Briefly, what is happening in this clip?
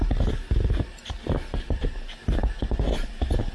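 Footsteps crunching through snow at a steady walking pace, each step a cluster of short crackles.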